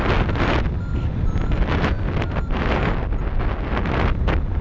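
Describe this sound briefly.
Airflow buffeting the microphone in surging gusts during a hang-glider flight, with faint short beeps from the glider's variometer repeating through it, the tone a variometer gives when the glider is climbing.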